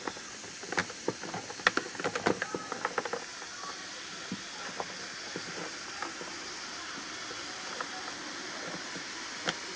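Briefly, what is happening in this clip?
Aluminium and caustic soda reacting in water, the frothing liquid fizzing with a steady hiss as hydrogen is given off.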